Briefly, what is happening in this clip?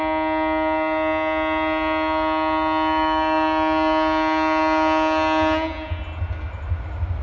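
Vande Bharat Express electric trainset sounding two long horn blasts as it approaches.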